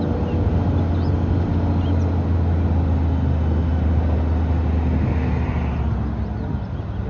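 Diesel engine of an eight-wheel tipper truck running steadily with a deep hum while the hydraulic ram raises the tipping body.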